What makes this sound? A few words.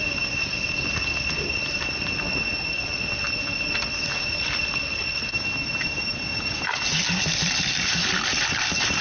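pouring water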